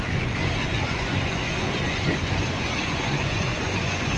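A vehicle's engine running steadily under a constant wash of water noise as it moves slowly through floodwater.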